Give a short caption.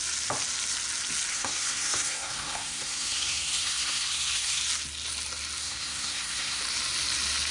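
Minced chicken frying in oil in a pan with a steady sizzle, while a wooden spatula stirs it, knocking and scraping against the pan now and then.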